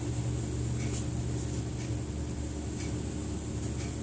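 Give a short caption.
Mechanical pencil drawing on paper: a series of short, faint scratching strokes, over a steady low hum.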